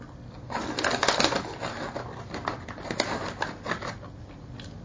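Crisp dried apple chips crunching while being bitten and chewed: a quick run of crackles about a second in, thinning to scattered crunches.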